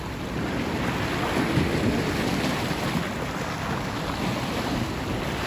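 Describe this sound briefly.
Sea waves washing onto the beach.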